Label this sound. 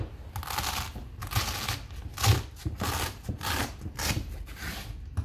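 zipper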